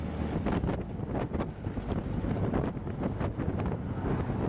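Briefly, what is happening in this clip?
Open dune buggy driving along a road.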